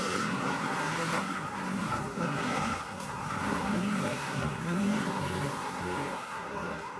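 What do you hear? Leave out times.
Nissan GT-R twin-turbo V6 revving hard and climbing in pitch as it pulls away. After an abrupt break, a car doing a burnout and donuts: its engine revs up and down again and again over squealing tyres.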